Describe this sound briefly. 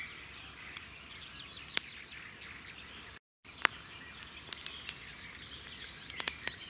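Birds chirping and singing in the background.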